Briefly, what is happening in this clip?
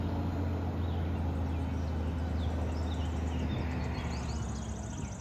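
Eight-wheel tipper lorry's diesel engine running steadily with a low hum while its body is raised for tipping, with birds chirping.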